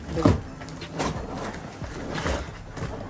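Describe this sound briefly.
Plastic wrapping rustling and cardboard box flaps moving as plastic-wrapped cookware pots and lids are handled in the box, with a few knocks and bumps.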